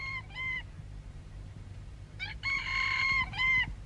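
A rooster crowing twice, signalling daybreak: the end of one cock-a-doodle-doo at the start, then a second, louder full crow about two and a half seconds in.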